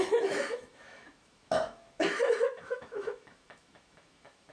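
A woman burping loudly, a first burp at the very start and a second about two seconds later.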